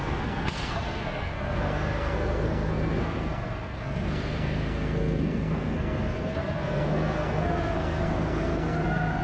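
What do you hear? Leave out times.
Sodi 270cc four-stroke kart engine heard from on board.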